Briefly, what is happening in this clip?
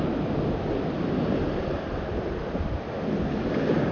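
Ocean waves surging and breaking against a rock ledge.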